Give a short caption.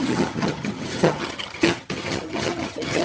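Voices talking in a small kitchen, with a few sharp knocks as frozen food packets are put away in a freezer.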